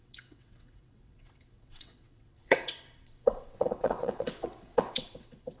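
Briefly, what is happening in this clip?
Mouth and lip sounds of someone tasting whiskey.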